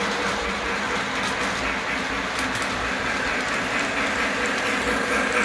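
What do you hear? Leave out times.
Model steam locomotive's sound system blowing its steam whistle in several blasts, two long ones and shorter ones, over the steady running noise of the train on the track.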